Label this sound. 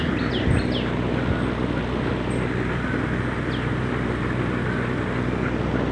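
bird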